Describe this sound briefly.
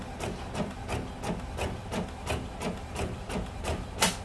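Epson WorkForce WF-7720 inkjet printer printing a sheet.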